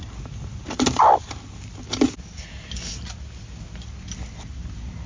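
A hen clucking: two short calls about a second apart, then a sharp click.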